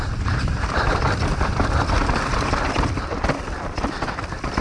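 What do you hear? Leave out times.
Mountain bike ridden fast down a dirt trail: a constant rumble and rush of tyres over rough ground, broken by frequent rattles and clicks from the bike.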